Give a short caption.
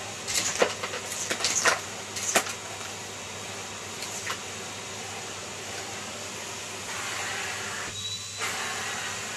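Numatic James tub vacuum cleaner running steadily, its hose being worked over a fleece blanket.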